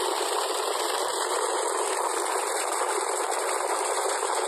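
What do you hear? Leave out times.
Water gushing steadily from a newly installed borewell pump's discharge pipe: a continuous rushing, crackling noise.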